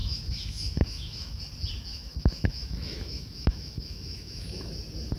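Crickets chirring steadily in a high, even pulse, with four sharp clicks or knocks: one about a second in, two close together in the middle, and one more a second later.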